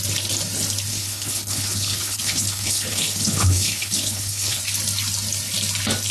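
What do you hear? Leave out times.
Kitchen tap running steadily into a stainless-steel sink as hands turn and rub fresh potatoes under the stream.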